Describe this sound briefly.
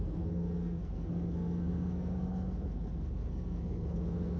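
Vintage modified race car's engine running, heard from inside the cockpit.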